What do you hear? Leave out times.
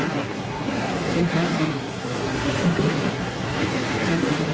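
Double-stack intermodal container well cars of a freight train rolling past, a steady rumble with wheels clicking over the rail joints.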